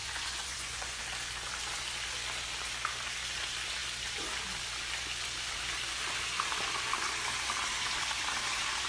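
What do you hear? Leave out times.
Oysters coated in fish fry deep-frying in hot canola oil in a skillet.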